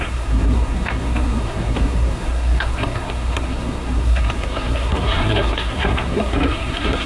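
Small scattered clicks and taps of a soldering iron tip working a capacitor's solder joint on a monitor power board, growing into a denser flurry of clicks and handling noise near the end as the board is moved; the solder is not melting, which the repairer puts down to the iron not being hot enough yet. A steady low hum runs underneath.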